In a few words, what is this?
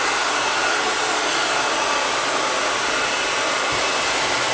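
hair dryer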